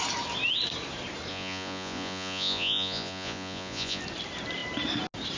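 Birds chirping in the background: two short rising chirps, about half a second in and again about two and a half seconds in, over faint outdoor ambience.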